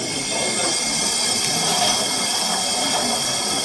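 Steady steam hiss from the sound module of a 1:32 gauge 1 brass model of a Prussian T 9.3 (class 91.3-18) tank locomotive standing still.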